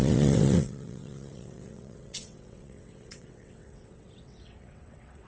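Spinning rod and reel worked while casting a worm-baited line: a loud rush of handling noise in the first second, then two sharp clicks from the reel. A steady low engine hum runs underneath.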